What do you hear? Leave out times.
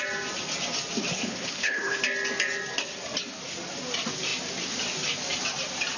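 Oil sizzling steadily in a hot wok as egg and shredded vegetables fry, with a metal ladle clinking and scraping against the wok now and then.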